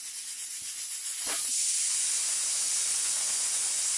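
Stovetop pressure cooker releasing steam through its whistle weight on a high flame: a steady high-pitched hiss that grows louder about one and a half seconds in. The cooker has reached full pressure and is whistling.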